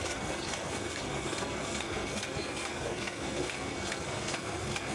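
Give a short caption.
MDT-20K double-track soap wrapping machine running, its conveyors and pushers moving soap bars with a steady, rapid, evenly repeating mechanical clatter.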